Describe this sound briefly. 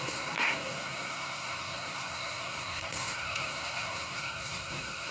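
Thread pulled through leather while hand stitching.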